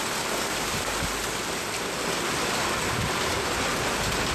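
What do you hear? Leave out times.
Torrential rain falling hard on pavement and parked vehicles: a loud, steady, dense hiss, with irregular low rumbling surges under it.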